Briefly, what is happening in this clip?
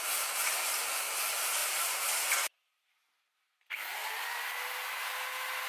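Red-hot 1045 steel hammer head quenched in water.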